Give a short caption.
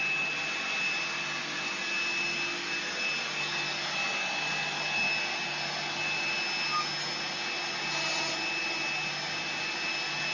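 CNC router spindle running with a steady high whine while milling a wooden sheet, together with the dust-extraction vacuum drawing through the hose at the dust shoe.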